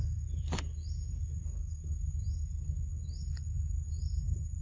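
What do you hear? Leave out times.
Tropical forest ambience.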